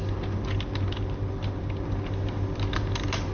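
Computer keyboard keys clicking irregularly as a terminal command is typed, over a steady low hum.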